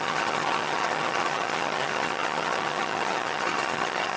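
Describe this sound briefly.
Colchester Master 2500 geared-head centre lathe running while turning a bar, a steady whir with a constant gear whine.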